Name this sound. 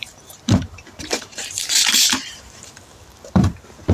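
rooster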